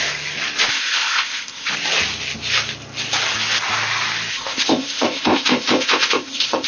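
Plastic wrap crinkling as hands fold and press it around a sandwich. From about four and a half seconds in, it gives way to a knife sawing through the wrapped bread in quick, sharp strokes, about five a second.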